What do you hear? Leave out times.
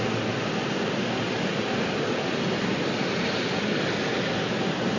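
Steady city background noise, a continuous rumble and hiss like passing traffic or trains.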